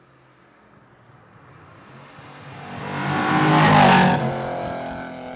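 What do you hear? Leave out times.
Sports car engine running hard, its pitch shifting.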